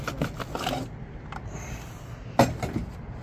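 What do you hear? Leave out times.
Toys and plastic-bagged items being handled and dropped into a cardboard box: scattered rustling and light knocks.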